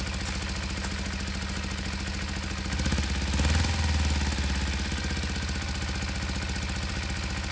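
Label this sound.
motorcycle engine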